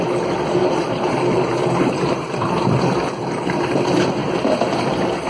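Water running steadily into the tub of an Electrolux LT15F top-loading washing machine, which keeps filling past its level and overflows. The cause is a water-level sensor hose that had slipped off.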